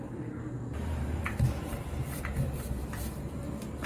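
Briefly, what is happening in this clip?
Wooden rolling pin rolling out potato dough on a floured countertop: a low rumble in stretches, with scattered clicks and knocks as the pin goes back and forth.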